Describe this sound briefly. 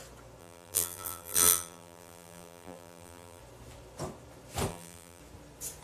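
Dishes, containers and utensils knocking and clinking on a kitchen counter during meal prep: scattered knocks.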